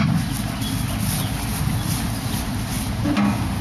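A metal folding chair being handled and set down, giving a couple of sharp knocks near the end over a low rumbling background.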